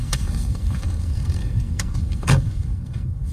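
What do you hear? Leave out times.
Cabin noise inside a 2022 Honda Civic Sport on the move: a steady low rumble of road and engine, with a few light clicks.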